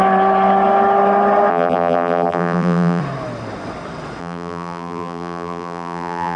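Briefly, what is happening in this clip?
Toyota Celica with an aftermarket Veilside titanium exhaust accelerating through the gears.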